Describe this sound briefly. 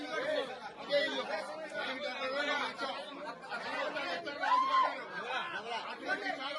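Chatter of a crowd of people talking over one another at close range, several voices at once.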